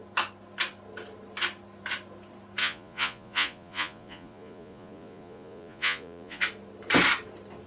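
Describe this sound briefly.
Wind-up key of a toy clockwork boat's outboard motor being turned.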